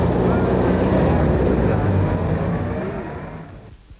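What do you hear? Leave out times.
Loud city traffic: car and truck engines running in a dense mix with voices.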